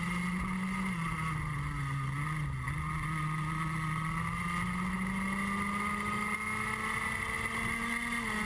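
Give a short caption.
Rotax Max Junior 125cc single-cylinder two-stroke kart engine at racing speed, heard onboard. Its note climbs steadily along the straights and drops sharply as the throttle is lifted for the corners, several times.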